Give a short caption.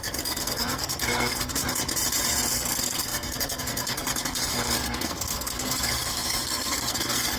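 Welding arc crackling steadily on sheet-steel body panel, with sharper pops scattered through it, as a patch is welded in.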